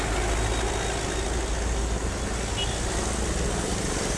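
Street traffic: the engines of passing vehicles such as auto-rickshaws and motorcycles running, a steady rumble.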